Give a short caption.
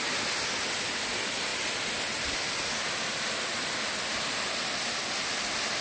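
Waterfall rushing steadily: several thin streams falling over travertine rock and splashing into a pool.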